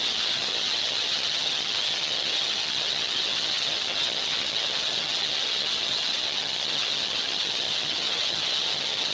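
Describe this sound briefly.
Heavy rain falling steadily, a dense even hiss with no letup.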